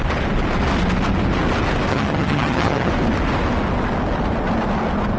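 Loud, steady wind noise blasting the microphone over the rumble of a Bolliger & Mabillard hyper coaster train running at speed on its steel track.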